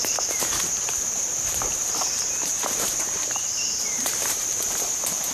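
Steady high-pitched drone of insects, with footsteps crunching and snapping twigs and dry leaves on a forest path.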